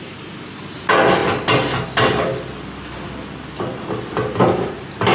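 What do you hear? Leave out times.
Metal künefe pans knocking and clanking on the stove as they are turned over a low flame: a quick run of light knocks.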